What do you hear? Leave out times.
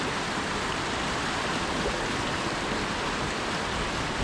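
Steady rush of fast-flowing stream water.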